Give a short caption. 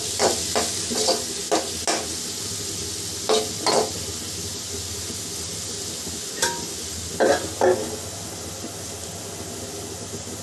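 A metal spatula scrapes and knocks against an aluminium kadai, stirring a tomato, onion and spice masala that sizzles steadily as it fries.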